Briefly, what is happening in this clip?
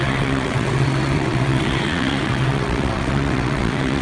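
Washington Metro Red Line train running steadily: a continuous rumble with a low, steady hum.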